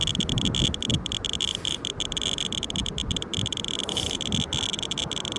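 RadiaCode-102 scintillation radiation detector giving its audible count-rate clicks, so fast and dense they merge into a high, crackling buzz with irregular gaps. The detector is held on uranium-bearing copper shale, and the elevated reading is climbing.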